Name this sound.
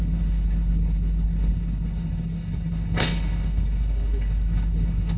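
golf club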